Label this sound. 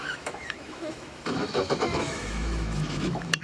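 outboard motor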